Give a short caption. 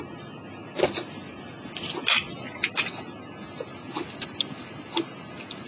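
Irregular small clicks and ticks, a few of them sharper and louder, from a Panasonic portable cassette player being opened up by hand: its small case screws, a precision screwdriver and the plastic casing knocking and clicking.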